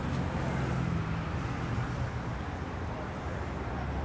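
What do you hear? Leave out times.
Steady street traffic noise.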